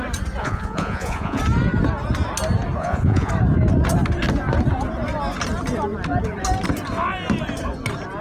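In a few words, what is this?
mock battle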